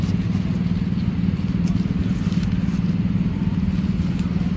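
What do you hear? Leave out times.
A steady low motor hum.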